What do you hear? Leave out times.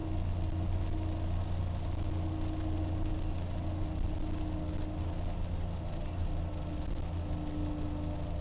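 Interior of a 1992 Orion V transit bus cruising at highway speed: its Detroit Diesel 6V92TA two-stroke V6 diesel drones steadily under road noise, with a whine that fades in and out.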